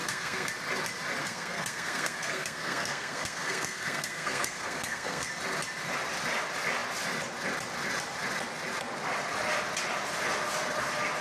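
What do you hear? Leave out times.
Pneumatic forging air hammer running and striking a red-hot flange blank, a steady loud machine noise full of quick repeated knocks.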